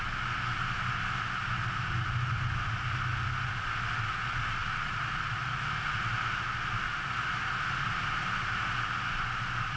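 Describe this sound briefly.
Scion FR-S's flat-four engine at cruising speed, a low steady drone that shifts in pitch a few times as the revs change, under a constant rush of wind and road noise on the outside-mounted camera.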